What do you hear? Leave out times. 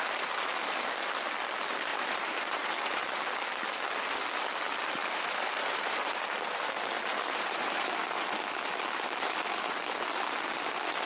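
Pouring rain drumming steadily on tent fabric, a dense, even hiss.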